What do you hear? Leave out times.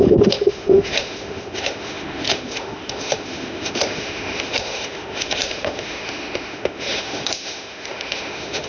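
Hoof nippers cutting a Shire horse's hoof wall during a trim.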